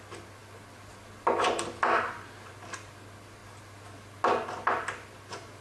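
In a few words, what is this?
sander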